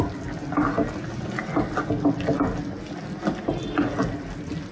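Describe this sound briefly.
Wooden spatula stirring thick chickpea curry in a kadai, with irregular knocks and scrapes against the pan.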